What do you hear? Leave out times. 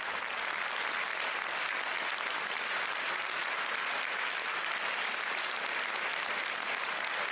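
Concert-hall audience applauding steadily and continuously.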